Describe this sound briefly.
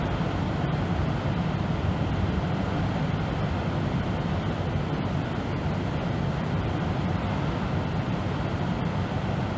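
Steady deep brown noise: an even, bass-heavy rumble with no rise and fall and no separate events.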